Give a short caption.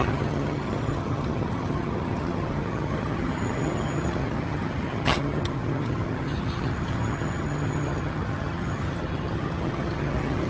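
City street traffic ambience: a steady wash of vehicle noise with a low engine hum.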